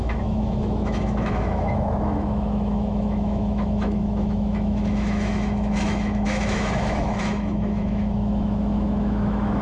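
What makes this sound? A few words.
truck engine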